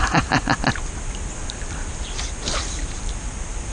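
A man laughing: a quick run of short 'ha' pulses that trails off about half a second in, followed by a few faint ticks.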